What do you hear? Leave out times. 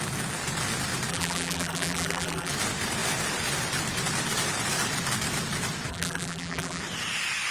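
Mascletà firecrackers (masclets) exploding so thickly that the bangs merge into one loud, continuous rumble, typical of the ground-shaking 'terremoto' finale.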